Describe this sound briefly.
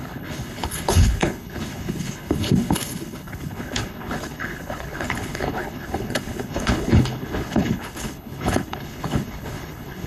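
Close-up handling sounds: plastic cling film crinkling and rustling, scattered clicks and clinks.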